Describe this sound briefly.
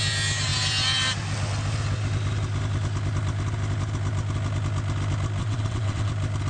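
Two-stroke snowmobile engines running on open snow: a steady low engine drone throughout.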